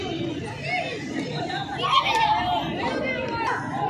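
Several men's voices talking over one another in overlapping, indistinct chatter.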